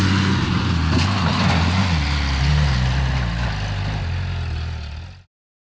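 Engine of an off-road buggy built on a donor car's engine and gearbox, running steadily under way. It fades and then cuts off abruptly about five and a half seconds in.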